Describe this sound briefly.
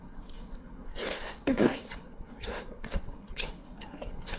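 A person chewing food close to a clip-on microphone.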